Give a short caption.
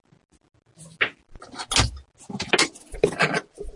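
Steel wrenches clinking against metal.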